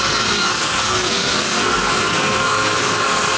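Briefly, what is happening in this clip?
A racing powerboat's engine running hard at steady high revs, heard on board over the rush of wind and water.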